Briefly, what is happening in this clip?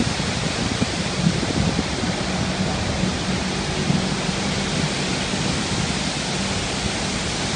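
The steady, loud roar of Iguazu Falls' cascades heard from a boat close below them, a dense even rush of falling water and spray.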